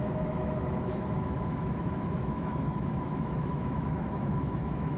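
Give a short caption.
Beijing Line S1 medium-low-speed maglev train running, heard from inside the carriage.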